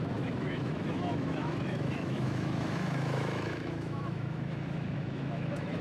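Indistinct voices over a steady engine drone that swells a little in the middle and then eases.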